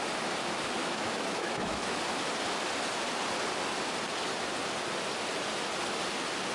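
Steady, even hiss of outdoor background noise, with one brief soft knock about one and a half seconds in.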